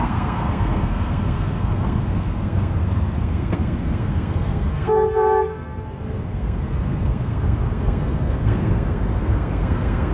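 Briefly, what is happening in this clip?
Streetcar running along the street with a steady rumble.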